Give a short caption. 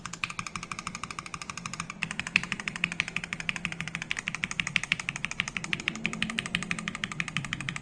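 Fast typing on a Klippe T R4 mechanical keyboard with Mauve switches, an aluminium plate and GMK Botanical keycaps: a dense stream of keystroke clacks. It comes in three short stretches broken by brief pauses.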